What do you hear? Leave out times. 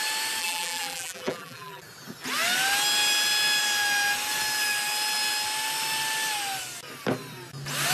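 Makita plunge router cutting into wood: a steady high whine with the hiss of the bit chewing through the timber. It comes in six separate runs, each rising in pitch as it starts and dropping as it stops, with short gaps and a few sharp clicks between them.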